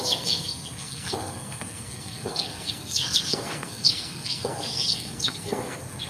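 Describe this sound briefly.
Chickens clucking and small birds chirping in many short, scattered calls.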